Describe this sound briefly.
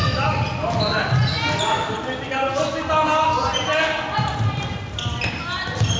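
Floorball match play in a large echoing sports hall: players' shouted calls and voices throughout, with scattered sharp knocks of sticks and the plastic ball.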